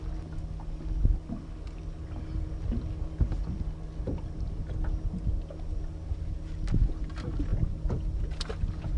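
Wind rumbling on the microphone in a small boat, under a steady low hum, with scattered knocks and bumps of someone moving about in the hull; the loudest knock comes about seven seconds in.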